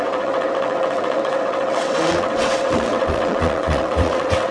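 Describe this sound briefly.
Rotating countertop pizza oven's turntable motor humming steadily as it turns a quesadilla.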